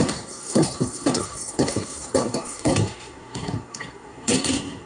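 Silicone spatula scraping and stirring a dry roasted flour-and-sugar mix in a nonstick frying pan, in a run of short strokes about twice a second.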